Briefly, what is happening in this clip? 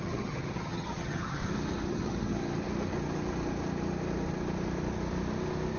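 Rental go-kart running at speed, heard from its onboard camera: a steady engine note that rises and falls gently in pitch as the kart speeds up and slows through the corners.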